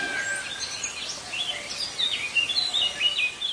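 Small birds chirping in quick, short high calls over a steady background hiss, the chirps growing busier in the second half.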